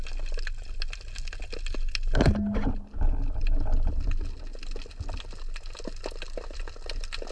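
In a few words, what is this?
speargun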